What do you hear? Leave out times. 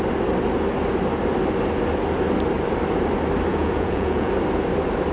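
A steady, unbroken mechanical drone with a low hum, loud and unchanging throughout.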